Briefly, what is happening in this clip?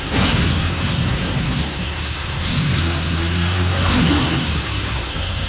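Industrial machinery noise on a drum oil filling line.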